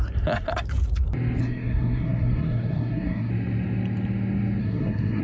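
A few short crunches and clicks, then, from about a second in, a motor on the water running in a steady low drone.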